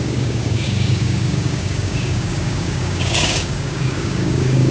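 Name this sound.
vehicle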